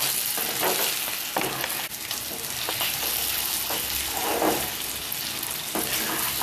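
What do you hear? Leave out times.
Potatoes and green peas frying in spiced oil in a pot, with a steady sizzle.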